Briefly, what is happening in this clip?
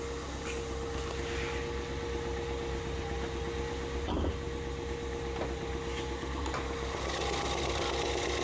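2014 Ford Escape's 1.6-litre EcoBoost four-cylinder idling steadily with a faint whine, running smoothly with no knocks or ticks.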